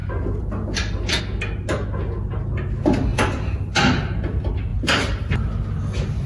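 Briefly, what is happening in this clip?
Cordless power tool running in short bursts on bolts under a vehicle.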